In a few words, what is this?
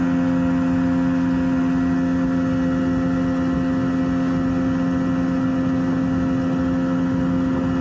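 outboard motor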